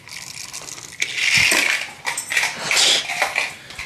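A small plastic toy car clattering across a hardwood floor, with a dog's claws scrabbling on the boards as it chases. Rapid irregular clicks and scuffs, loudest through the middle, with one more short scuff near the end.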